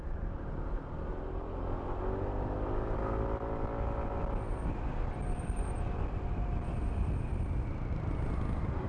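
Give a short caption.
KYMCO KRV 180 scooter's single-cylinder engine running on the road, its pitch rising and falling with the throttle, over heavy wind and road rumble.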